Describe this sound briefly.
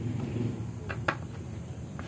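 Scattered light clicks and taps as a hand-held orbital sander and a metal rod are handled and turned over on a workbench, the sander's motor not running. A steady high-pitched hiss runs underneath.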